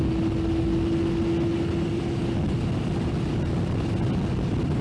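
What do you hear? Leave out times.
Yamaha Fazer 600's inline-four engine running at a steady cruise, with road and wind noise.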